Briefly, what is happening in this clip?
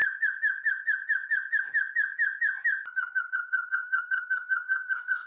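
Puyuh gonggong (an Arborophila hill partridge) calling.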